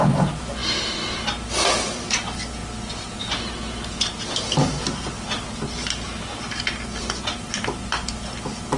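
Scattered light clicks and ticks of small crimp terminals and hand tools being picked up and handled, with a few short rustles near the start and about one and a half seconds in.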